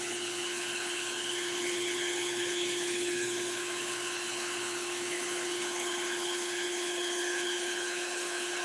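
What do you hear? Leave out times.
Rotovac rotary carpet-extraction machine running while being worked over carpet.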